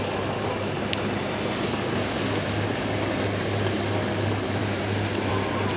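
Steady low engine drone with a constant hum. A small click comes about a second in.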